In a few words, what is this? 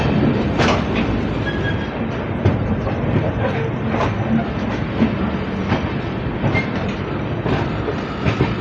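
train wheels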